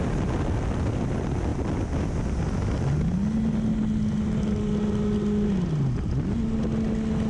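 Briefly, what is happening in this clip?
Sport motorcycle riding at highway speed, heard from the rider's seat: a steady rush of wind over the rider and the engine's drone. The engine note steps up in pitch, holds and drops back a few times.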